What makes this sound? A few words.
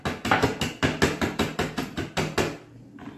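knocking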